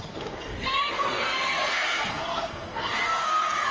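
A couple of dull thuds of a volleyball being played, then from about a second in several women's voices shouting and cheering together in a large sports hall, as players celebrate a won point.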